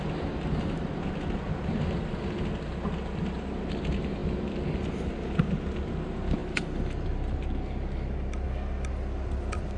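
Steady rumble of a bicycle rolling over asphalt with wind on the microphone, and a few sharp clicks from about halfway through.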